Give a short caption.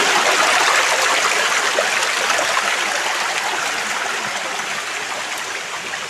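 A stream cascading over rocks.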